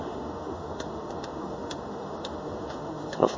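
Low steady background hiss with a handful of faint, light clicks spread through it; a short spoken "oh" near the end.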